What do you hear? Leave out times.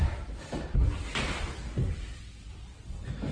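Irregular thumps and rustling picked up by a clip-on microphone on a man's shirt as he comes up off the floor after a set of push-ups.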